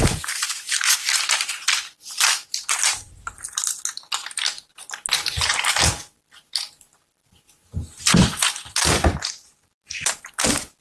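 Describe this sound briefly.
Kitten playing with a cat-teaser wand on carpet.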